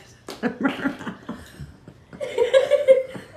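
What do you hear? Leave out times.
Several women laughing hard.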